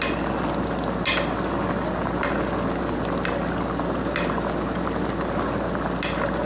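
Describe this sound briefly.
Stainless steel ladle stirring a large pot of simmering beef congee.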